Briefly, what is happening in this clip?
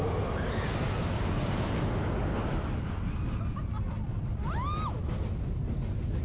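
Expedition Everest roller coaster train running fast, with a steady deep rumble of the wheels on the track and heavy wind on the microphone.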